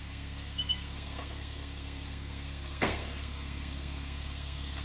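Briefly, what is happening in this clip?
IHI mini excavator's diesel engine running steadily as the machine tracks forward off a truck bed.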